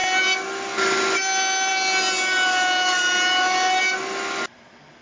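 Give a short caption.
Router table spinning a 3/8 inch dovetail bit: a steady high motor whine with the hiss of the bit cutting MDF as pieces are fed through.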